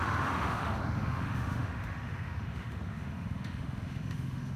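Road traffic noise: a steady low rumble, with a vehicle passing by that is loudest in the first second and fades out by about two seconds in.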